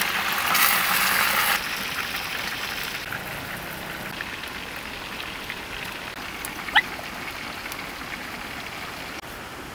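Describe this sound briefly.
Eels sizzling in a clay pot.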